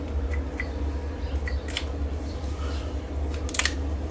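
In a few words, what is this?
marker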